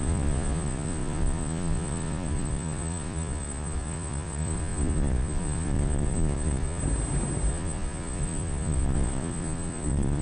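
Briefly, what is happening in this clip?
Car driving in city traffic, heard from inside.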